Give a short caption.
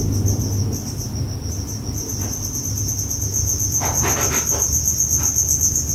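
A cricket trilling, faint and steady, high-pitched and finely pulsed.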